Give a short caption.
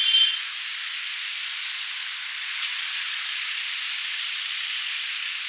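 Hands rubbing and kneading bare skin on the shoulders and neck during a head and body massage: a steady, thin friction hiss with brief high squeaks.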